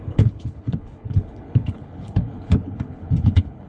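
A freshly caught walleye flopping in a boat's near-empty plastic livewell: irregular dull thumps and knocks, sometimes two close together.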